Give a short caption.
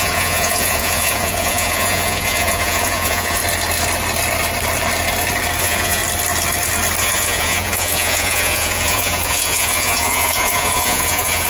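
Light rain falling in scattered fine ticks, over a steady low hum that does not change.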